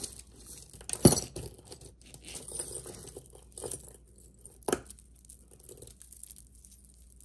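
Costume jewelry being handled and sorted: rustling with small metallic clinks, and a sharp clack about one and a half seconds in and another about five seconds in.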